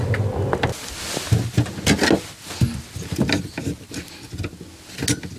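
Truck camper's electric slide-out motor running with a steady hum, stopping about a second in. Then a string of sharp clicks and knocks, the loudest a little over two seconds in, as a panel under a bench is handled.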